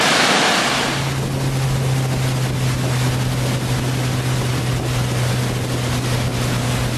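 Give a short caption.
Steady rushing of water and wind.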